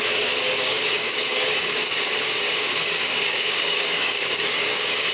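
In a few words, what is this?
blender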